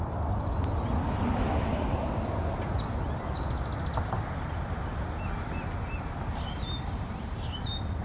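Wild birds chirping, with a quick trill about halfway through, over a steady low rumble of outdoor background noise.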